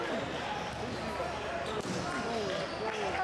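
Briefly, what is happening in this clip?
Basketball game sound in a large gym: a ball bouncing on the hardwood court, with indistinct chatter from the crowd and players all through, and a few brief high squeaks or whistles.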